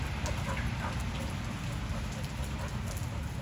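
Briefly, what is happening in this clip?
Steady rain falling outdoors, an even hiss of drops.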